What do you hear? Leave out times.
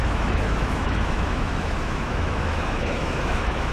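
City street traffic.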